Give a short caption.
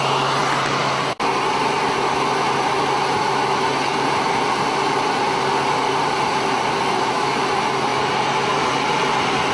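Steady drone of an aircraft's engine heard from inside the cabin, holding an even pitch.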